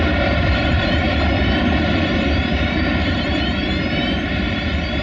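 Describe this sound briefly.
Freight train of tank wagons rolling away along the track: a steady droning hum of several tones over a low rumble that fades gradually as the train recedes.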